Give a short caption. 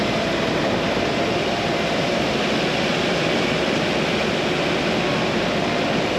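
A car driving along a country lane: a steady drone of engine and tyre noise on the road, with a faint humming engine note that wavers slightly.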